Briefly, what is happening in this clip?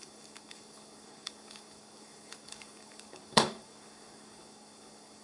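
Small steel parts and a little screwdriver from a metal construction toy kit clicking and tapping as the pieces are handled and screwed together.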